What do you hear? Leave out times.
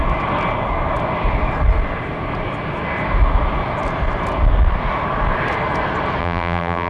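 Air Force One, a Boeing VC-137C, with its four turbofan engines whining steadily over a low rumble as the jet taxis.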